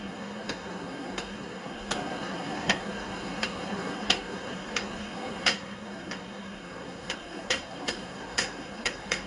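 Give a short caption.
Knife blade clicking against a ceramic plate as something is cut on it.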